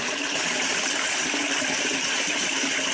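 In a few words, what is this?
pipe water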